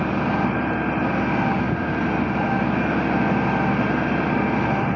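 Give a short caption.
Fire appliance's diesel engine and pump running steadily while the aerial platform's monitor sprays water: a continuous drone holding several steady tones.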